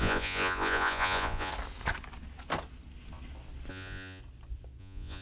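Light clicks and taps of a small die-cast model car being handled and set down on a tabletop, many in the first two and a half seconds and only a few after, over a faint low hum.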